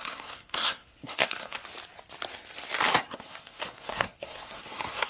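Padded kraft-paper bubble mailer crinkling and rustling as hands pull it open, in irregular bursts, loudest about two and a half seconds in and again just after four.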